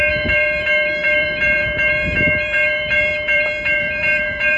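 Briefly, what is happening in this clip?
Level crossing warning bells ringing in a steady repeating pattern, over an irregular low rumble of noise.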